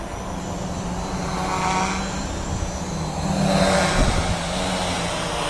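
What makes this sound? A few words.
quadcopter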